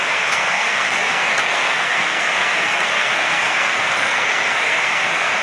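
Steady rush of a river's running water.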